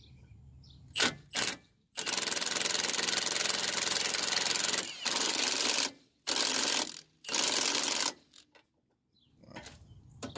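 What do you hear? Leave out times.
Milwaukee cordless impact wrench hammering the strut-to-knuckle bolts tight.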